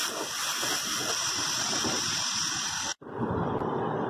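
Chopped onions, tomatoes, green chillies and lentils sizzling in hot oil in a pan while a steel spatula stirs them. The sizzle cuts off suddenly about three seconds in, and a duller steady noise follows.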